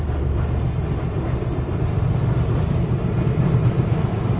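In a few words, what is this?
freight train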